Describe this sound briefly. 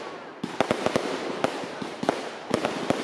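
Fireworks display: aerial shells bursting in quick succession.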